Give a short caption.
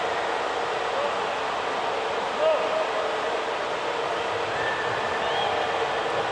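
Echoing ambience of an indoor football hall during a youth match: a steady hum under scattered distant shouts of children and adults on the pitch, with a few brief louder moments.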